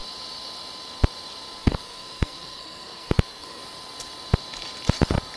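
Steady electrical hiss with a thin high whine from a sewer inspection camera system, broken by a dozen or so irregular sharp clicks and knocks.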